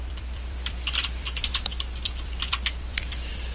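Typing on a computer keyboard: a run of irregular, light key clicks, over a steady low hum.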